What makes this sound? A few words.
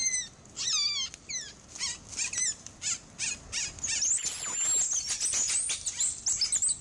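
forest ambience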